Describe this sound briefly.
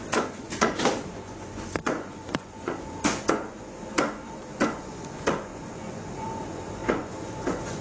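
A butcher's cleaver chopping meat on a block.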